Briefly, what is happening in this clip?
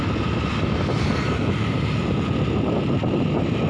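Motorcycle engine running while riding along a road, mixed with wind and road noise on the microphone.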